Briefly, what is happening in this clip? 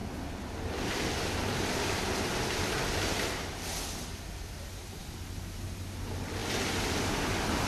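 Tammermatic T700 Turbo rollover car wash in its brush-wash stage: rotating brushes and water spray washing over the car, a steady rushing hiss over a low machine hum.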